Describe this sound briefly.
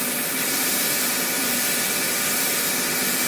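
Air spray gun hissing steadily as spray-on chrome is sprayed onto a part, over a constant mechanical hum with several fixed tones.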